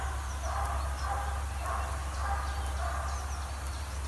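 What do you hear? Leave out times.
Scent hound baying far off as it runs a hare's trail.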